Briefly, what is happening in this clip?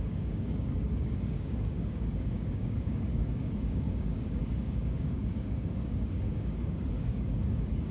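Jet airliner cabin noise heard from a window seat over the wing during the descent to land: a steady low rumble of the engines and airflow.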